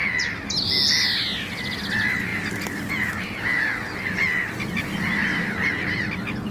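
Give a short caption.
European greenfinch calling.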